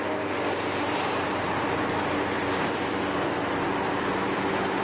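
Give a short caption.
Heavy demolition excavators' diesel engines running steadily under hydraulic load.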